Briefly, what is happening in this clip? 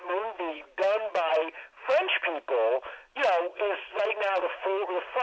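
Speech only: one person talking continuously. The voice sounds thin and narrow, as if heard over a telephone line.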